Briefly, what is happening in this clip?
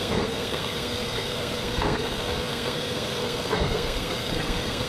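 Makera Carvera Air desktop CNC machining an epoxy block on its fourth (rotary) axis.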